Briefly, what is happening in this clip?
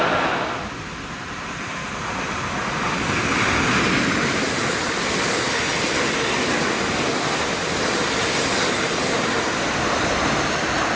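Electric train running past on the rails: a continuous rumble and clatter of wheels on track.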